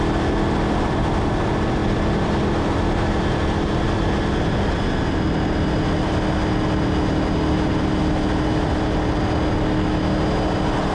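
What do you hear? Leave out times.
Honda VFR800 motorcycle's V4 engine running at a steady road speed.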